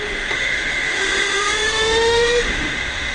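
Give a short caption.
Electric indoor go-kart running at speed, heard from on board: a motor whine that rises and falls in pitch as the kart speeds up and slows through the corners, over steady rumble and road noise.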